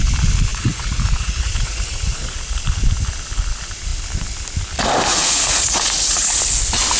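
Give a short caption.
Water hissing out of a rain pipe, a perforated flat plastic irrigation hose spraying fine jets over the soil.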